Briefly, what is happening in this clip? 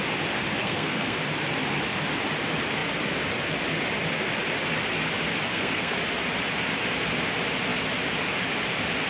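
Waterfall rushing steadily, an even hiss of falling water that does not change.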